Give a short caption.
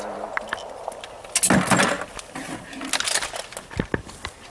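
Competition gunfire with steel targets clanging and ringing as they are hit.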